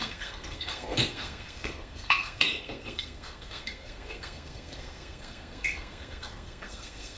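Forks and cutlery clinking against plates while people eat salad: a few scattered sharp clinks, the two loudest close together about two and a half seconds in.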